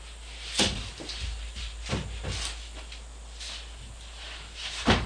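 Large paintings being handled and leaned against one another: a few wooden knocks and bumps with scraping between them, the loudest bump near the end.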